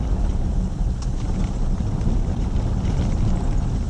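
Jeep WK2 Grand Cherokee driving along a rutted dirt trail, heard from inside the cabin: a steady low rumble of engine and tyres, with a light knock about a second in.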